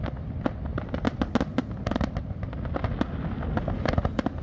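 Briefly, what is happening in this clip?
Fireworks display: a rapid, unbroken barrage of shell bursts and crackling bangs.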